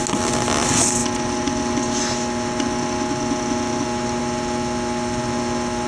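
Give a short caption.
Steady electrical mains hum made of several low tones.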